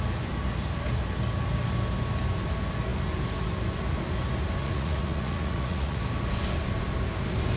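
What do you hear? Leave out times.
Steady low road rumble of engine and tyres heard inside a moving vehicle, with a faint whine that drifts slowly in pitch.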